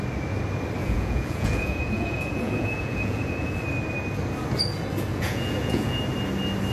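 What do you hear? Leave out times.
Hong Kong Light Rail Phase III car running with a steady low rumble.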